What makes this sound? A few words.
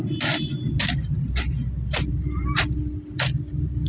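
ticking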